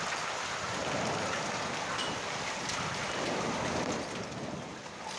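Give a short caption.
A heavy downpour mixed with hail beats steadily on the street and balcony in a dense, even hiss.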